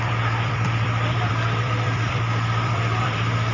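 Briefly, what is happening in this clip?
Outdoor volleyball rally: voices of players and spectators over a steady low mechanical hum, with a few sharp knocks of the ball being struck.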